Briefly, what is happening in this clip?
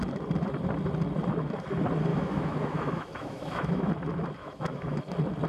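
Wind buffeting the microphone of a Shimano Sportcam action camera on a road bike at riding speed: a loud, steady rumble that dips briefly now and then.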